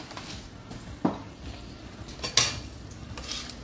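Kitchen clatter of utensils against cookware: a few sharp knocks and clinks of a spoon on pots, pans and a serving bowl, the loudest two about a second in and about two and a half seconds in.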